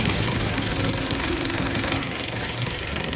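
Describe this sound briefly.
Motorboat engine running steadily under way, a constant low drone, with the rush of wind and water from the boat's wake.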